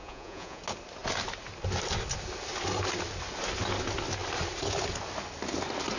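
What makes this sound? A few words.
footsteps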